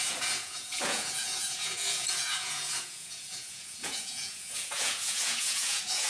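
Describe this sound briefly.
Plastic transforming helicopter-robot toy being handled and folded: rustling and rubbing of plastic parts in the hands, broken by a few sharp clicks as parts snap or swing into place.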